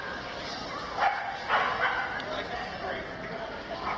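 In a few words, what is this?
dog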